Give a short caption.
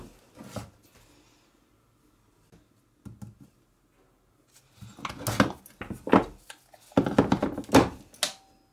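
Plastic cordless-tool battery packs and a charger being handled on a rubber-matted workbench: a pack is unlatched from a drill and slotted onto its charger. The sound is a scattered series of clicks, knocks and short scrapes, with a couple of quiet pauses.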